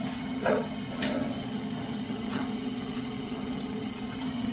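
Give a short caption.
Electric potter's wheel motor humming steadily while wet clay is thrown on it.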